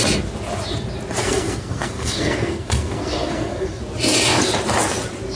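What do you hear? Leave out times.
A few short hissing sprays from a trigger spray bottle of degreaser being applied to stained white clothes in a laundry tub, with a single sharp click between them.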